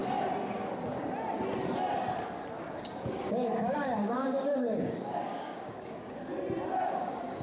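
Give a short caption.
Basketball bouncing on a concrete court during play, under a crowd of spectators shouting and talking.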